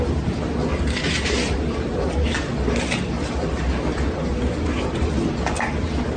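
Layers of a fresh leek being pulled apart and handled by hand, giving a few short crisp rustles and squeaks, with one sharp click about five and a half seconds in. A low steady hum lies under it throughout.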